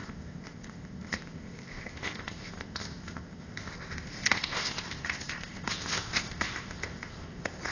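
Plastic packaging crinkling and rustling as a new phone and its box are handled, with a dense run of sharp crinkles and clicks from about four seconds in.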